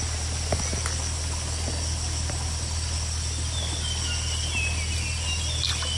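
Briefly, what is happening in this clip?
Steady high-pitched insect chorus, crickets, over a constant low hum.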